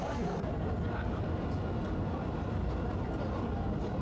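Steady rumble of a moving Busan Subway Line 1 train heard from inside the passenger car, with passengers' voices over it.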